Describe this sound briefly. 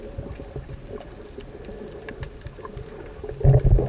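Muffled underwater sound picked up by a submerged camera: a steady low hum with scattered small clicks.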